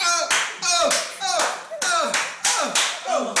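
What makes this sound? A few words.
hand clapping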